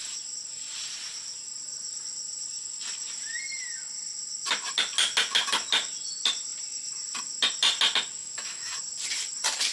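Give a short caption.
Crickets chirring steadily and high throughout.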